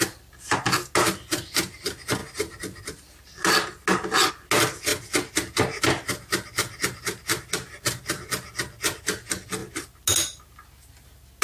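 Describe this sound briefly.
Chef's knife mincing garlic on a plastic cutting board.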